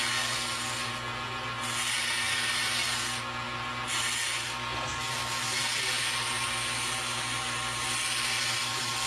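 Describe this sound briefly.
A woodworking power tool running with a steady motor hum.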